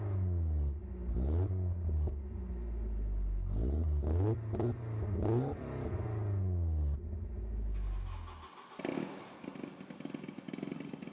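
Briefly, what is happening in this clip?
A turbocharged Volvo 740 with a 3-inch downpipe and metal-cat exhaust accelerating hard.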